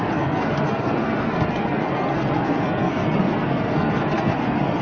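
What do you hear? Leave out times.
Steady drone inside a semi-truck's cab cruising at highway speed: diesel engine hum mixed with tyre and road noise. A low engine hum swells and fades a couple of times.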